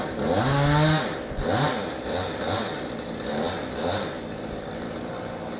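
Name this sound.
chainsaw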